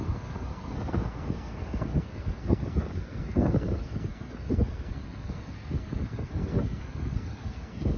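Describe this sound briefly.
Wind buffeting a phone microphone.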